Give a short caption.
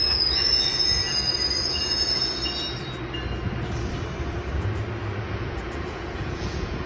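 Metrolink commuter train's bilevel coaches rolling past and slowing into the station, with a steady low rumble and the clatter of wheels over rail joints.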